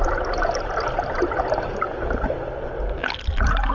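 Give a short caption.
Pool water heard from underwater: a steady, muffled wash and gurgle of water stirred by swimmers' strokes and kicks.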